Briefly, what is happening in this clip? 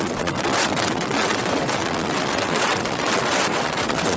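CH-53E Super Stallion heavy-lift helicopter hovering low overhead: dense rotor noise with its downwash blasting across the microphone.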